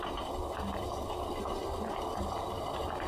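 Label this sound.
boiling water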